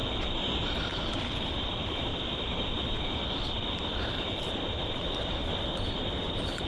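Crickets chirring steadily in an unbroken high-pitched chorus over low, even background noise.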